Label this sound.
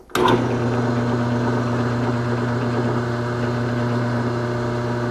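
drill press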